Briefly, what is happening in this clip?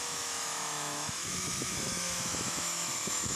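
Bench polishing machine's electric motor running with its buffing wheel spinning, a watch case held against the wheel and rubbing with a steady hiss as its scratches are buffed out.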